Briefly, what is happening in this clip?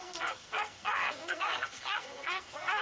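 Week-old Pembroke Welsh Corgi puppies nursing.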